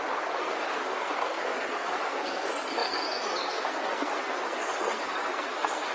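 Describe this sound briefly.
Shallow rocky stream babbling steadily over stones, with a few brief high chirps now and then.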